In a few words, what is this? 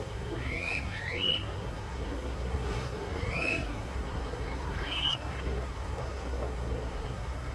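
birds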